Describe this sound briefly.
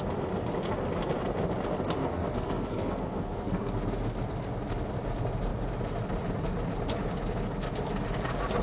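Drive-through car wash rotating brushes and water jets beating on the windshield and roof, heard from inside the car: a steady, dense churning swish and spatter.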